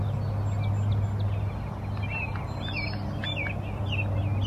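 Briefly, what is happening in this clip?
Many small birds chirping in a dawn chorus, with quick, high calls overlapping throughout, over a low steady hum.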